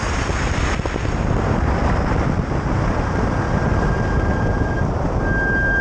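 Wind buffeting the microphone and tyre and road roar from an open-bodied, Tesla-motored electric race car driving down a track straight, with no engine note. A steady high tone comes in faintly partway through and grows strong near the end.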